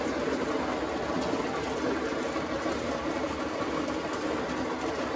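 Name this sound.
coffee grinder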